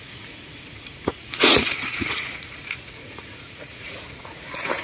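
Dry leaf litter on the forest floor rustling and crackling as a hand gathers a wild mushroom from among the leaves. There is one short loud crackle about one and a half seconds in and softer rustling near the end.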